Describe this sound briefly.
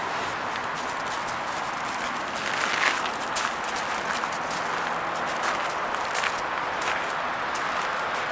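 Footsteps crunching on loose gravel, irregular short crunches and clicks, over a steady background hiss.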